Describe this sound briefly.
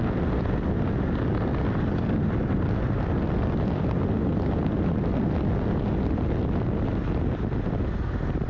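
Steady wind noise on the microphone and tyre rumble from a Kugoo G-Booster electric scooter riding along an asphalt road, its knobby tyre running close by.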